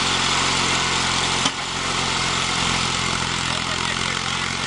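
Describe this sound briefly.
Small lawn tractor engine running steadily while it works a homemade hydraulic backhoe attachment digging soil, its pitch sagging briefly now and then.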